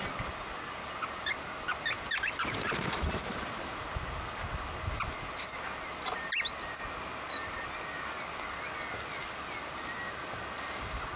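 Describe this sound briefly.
White-browed woodswallows at the nest.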